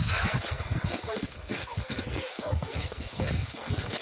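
Footsteps trudging through deep fresh snow, an uneven low thudding of several steps a second.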